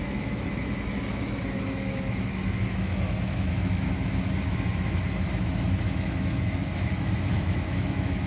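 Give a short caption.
Sugarcane harvester's diesel engine running steadily under load, with the cutting and elevator machinery going, heard from inside the cab as it cuts cane and discharges chopped billets into the wagon.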